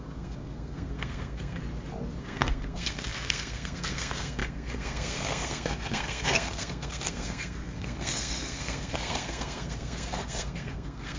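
Paper napkin being unfolded and crumpled in the hands: a dry crackling rustle with a few sharp crackles, starting a couple of seconds in and dying away near the end.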